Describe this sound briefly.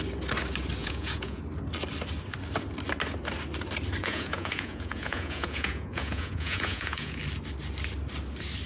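A sheet of paper being folded and creased by hand: rustling, with many short sharp crackles as folds are pressed flat.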